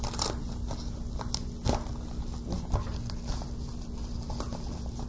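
Yellow padded mailer envelope being handled and opened, with irregular rustling, crinkling and light knocks as the contents are pulled out.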